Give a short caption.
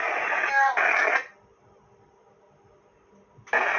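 A ghost box app playing through a phone speaker.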